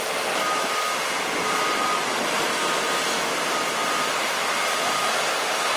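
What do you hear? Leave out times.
Heavy construction machinery running steadily.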